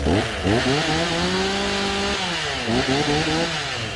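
Komatsu G3500 two-stroke chainsaw revved from idle twice: the first rev climbs quickly and is held for about two seconds, the second is shorter, and each time the engine falls back toward idle.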